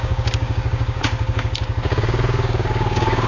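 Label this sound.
gasoline engine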